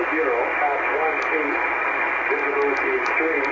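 A voice reading aviation weather on the Trenton Volmet shortwave broadcast, received in upper sideband. It sounds thin and muffled under steady radio static.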